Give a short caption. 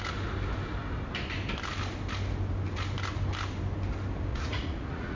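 Tip-up seats in a Kawasaki-CRRC Sifang C151C train carriage being handled: a series of short, irregular clacks and clicks from the folding seat mechanisms, over the carriage's steady low hum.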